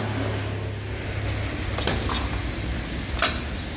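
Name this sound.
metal clanking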